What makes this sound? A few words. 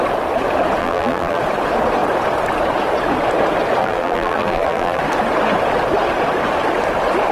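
stream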